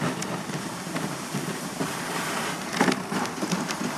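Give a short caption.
A dog sled running over a snow-covered trail behind its dogs: a steady scraping and crunching of the runners on snow with a dense patter of small clicks and rattles, and a few louder knocks along the way.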